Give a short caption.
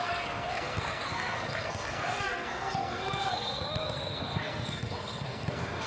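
Basketball dribbled and bouncing on a hardwood gym floor, with indistinct spectator chatter echoing in the large hall and a few short high squeaks of sneakers on the court.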